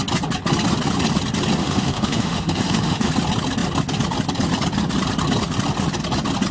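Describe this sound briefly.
Start-up of a B-25 Mitchell's Wright R-2600 Cyclone twin-row radial engine.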